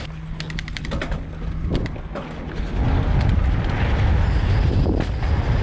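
Mountain bike riding a dirt trail: wind rushing over the microphone and a steady rumble. It quietens for a couple of seconds near the start, where a quick run of sharp clicks is heard, then comes back loud from about halfway.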